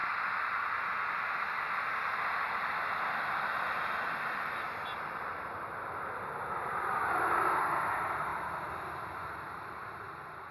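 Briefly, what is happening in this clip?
Boeing 737-800's CFM56-7B turbofan engines at taxi power.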